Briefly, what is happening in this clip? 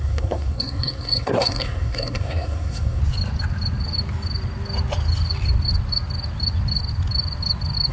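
Open-field ambience.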